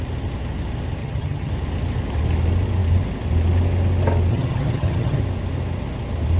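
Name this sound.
diesel engine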